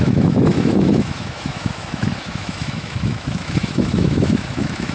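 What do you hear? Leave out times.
Horse-drawn, ground-driven sickle bar mower cutting hay behind a mule team: the cutter bar's knife clatters in a fast, continuous chatter that swells and eases as the team pulls it along.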